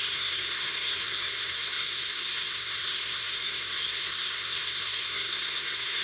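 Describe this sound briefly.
KMT belt grinder running with a 40-grit belt while a Kh12MF tool-steel knife blade is ground against it, a steady hiss of abrasive on steel.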